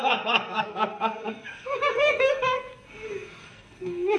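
A man laughing in a run of quick laughs, dying down about three seconds in, then picking up again near the end.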